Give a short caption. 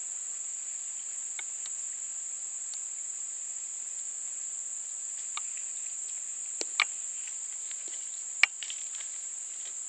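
Steady, shrill insect drone held on one high pitch without a break, with a few sharp clicks scattered through it.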